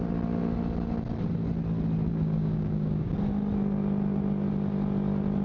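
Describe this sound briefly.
Kawasaki Ninja 250's carburetted parallel-twin engine running steadily as the motorcycle cruises.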